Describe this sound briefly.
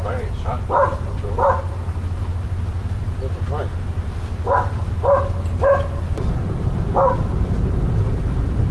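A dog barking over and over in short runs.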